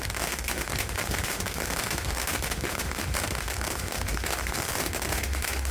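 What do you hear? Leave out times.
Beehive rocket barrage (fengpao): hundreds of small bottle rockets firing and bursting at once, their bangs and pops merging into one unbroken crackle that does not let up.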